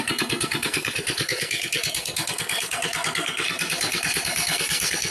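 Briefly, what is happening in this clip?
Irrigation water gushing from a pump's outlet pipe and churning into a brick tank, over a pump engine running steadily with a rapid, even beat and a low hum.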